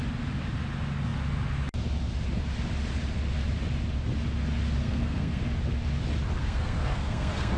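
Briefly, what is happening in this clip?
Wind buffeting the microphone over the steady low drone of a boat's engine and the wash of water along the hull.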